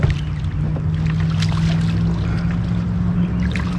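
Water splashing beside a fishing kayak as a hooked bass thrashes at the surface and is brought to the net, with short, scattered splashes. A steady low hum runs underneath.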